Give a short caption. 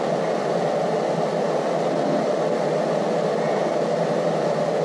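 Steady, even background noise with no distinct events: a constant low hum and hiss.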